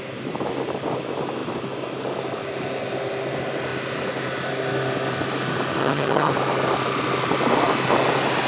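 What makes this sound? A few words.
tractor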